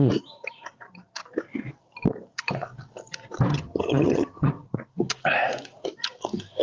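A person eating noodle soup: a loud slurp that falls in pitch at the start, then chewing with wet lip smacks and clicks, and a few short slurps of broth from a spoon.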